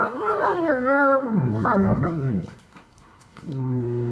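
Young German Shepherds play-fighting, growling and whining with a wavering, rising and falling pitch. After a short pause around three seconds in, one holds a steady, lower growl.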